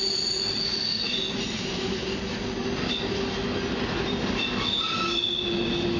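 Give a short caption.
Freight train heard from on board, rolling steadily with its steel wheels squealing against the rails.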